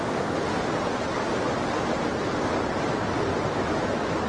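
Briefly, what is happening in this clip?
Glacial meltwater torrent of the Lütschine river rushing as white water over boulders through the gorge: a loud, steady rush.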